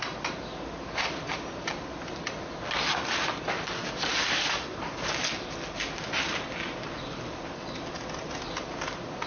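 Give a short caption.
Scissors cutting a sheet of paper, with the paper rustling as it is handled.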